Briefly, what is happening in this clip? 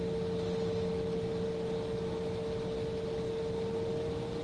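Embraer E170's turbofan engines heard from inside the cabin, holding a steady whine at idle.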